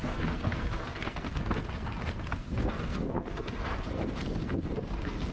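Wind buffeting the microphone of a downhill mountain biker's POV camera at speed, over a dense clatter of the bike rattling across rough trail.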